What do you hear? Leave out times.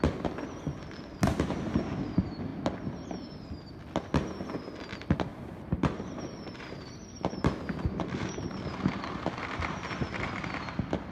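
Fireworks: sharp bangs at irregular intervals over steady crackling.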